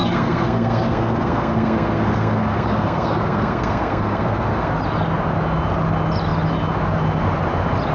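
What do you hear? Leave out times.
Auckland AM class electric multiple unit braking into the station, its motor whine falling in pitch.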